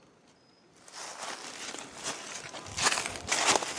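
Footsteps crunching through dry fallen leaves, starting about a second in and getting louder near the end.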